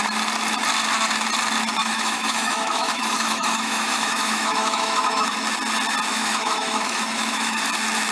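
Electric countertop blender running steadily at speed, with a constant motor hum, as it blends ice, milk and chocolate syrup into a milkshake.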